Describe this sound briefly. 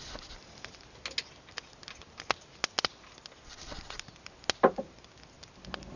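Scattered light clicks and taps of small objects being handled.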